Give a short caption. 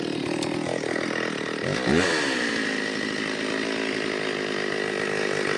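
Gas chainsaw at full throttle cutting through a log.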